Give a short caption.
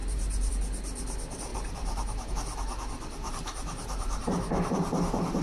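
Pencil graphite scratching on paper in faint back-and-forth shading strokes.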